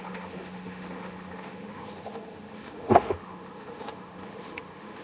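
Steady low motor hum, with a single loud knock about three seconds in.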